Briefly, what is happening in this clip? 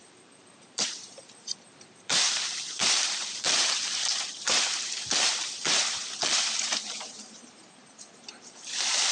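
Blade chopping into tree branches.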